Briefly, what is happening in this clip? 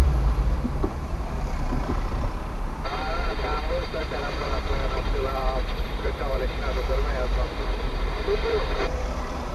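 Low rumble of a car's engine and road noise heard from inside the cabin as the car creeps forward in slow traffic, swelling a few times as it moves off. Stretches of muffled talk come and go over it.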